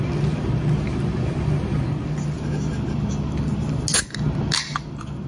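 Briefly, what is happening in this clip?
A steady low hum.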